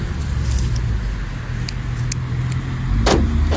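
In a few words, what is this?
car door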